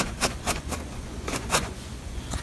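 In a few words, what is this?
felting needle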